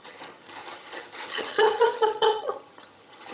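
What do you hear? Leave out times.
Gerbils scratching and rustling in the bedding of their tank, a patter of small scratches and clicks.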